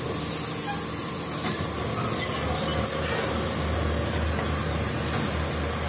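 Fire engine's engine running, a low steady rumble that grows stronger about one and a half seconds in, over an even hiss.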